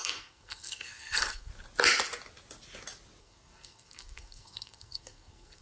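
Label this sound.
slime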